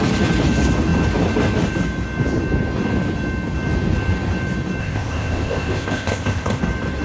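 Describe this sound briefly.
Freight train cars (tank cars, a coil car and an autorack) rolling past, their steel wheels rumbling and clacking on the rails.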